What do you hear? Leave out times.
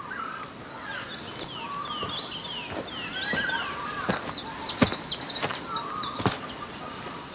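Early-morning tropical outdoor ambience.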